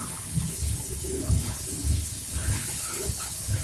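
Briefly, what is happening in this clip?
Butter melting and sizzling on a hot iron tawa, foaming as a butter knife pushes it around.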